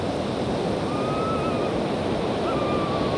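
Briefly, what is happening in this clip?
Ocean surf breaking and washing up a sandy beach.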